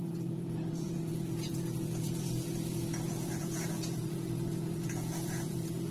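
Egg and chopped vegetables sizzling in a hot wok, with a steel ladle scraping and tapping the wok now and then as it stirs. A steady low hum runs underneath.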